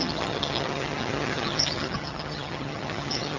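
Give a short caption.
Steady rushing outdoor ambience of wind and sea surf.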